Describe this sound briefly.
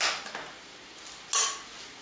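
Metal spoon stirring raw chicken cubes in a glass bowl: soft squelching scrapes and light clinks against the glass.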